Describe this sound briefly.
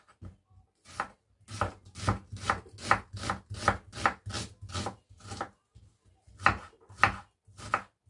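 Kitchen knife chopping an onion on a wooden cutting board.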